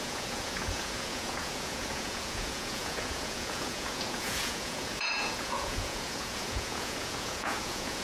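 Steady hiss of okra frying in hot grapeseed oil in a stainless steel skillet. About halfway through comes one sharp, ringing metallic clink, and a few lighter knocks follow later.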